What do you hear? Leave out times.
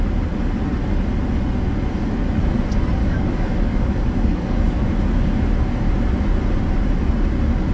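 Cabin noise of a Chevrolet Silverado pickup driving on a gravel road: a steady low rumble of tyres on gravel and the engine.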